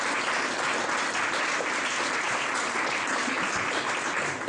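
Audience applauding, dense steady clapping that dies down near the end.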